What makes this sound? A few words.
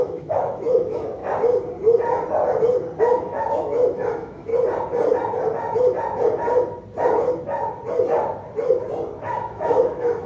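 dogs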